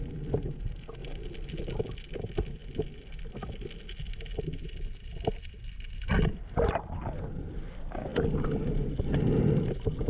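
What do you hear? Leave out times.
Rubber-band speargun fired underwater.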